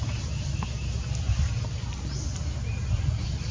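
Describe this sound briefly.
Outdoor forest ambience.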